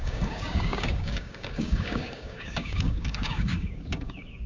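Irregular quick clicks and knocks from the baitcasting reel and tackle while a hooked saugeye is fought close to the boat, over a low wind rumble on the microphone.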